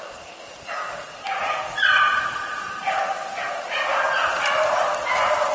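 A pack of beagles baying as they run a rabbit's trail. Several dogs' drawn-out cries overlap, and the loudest comes about one and a half seconds in.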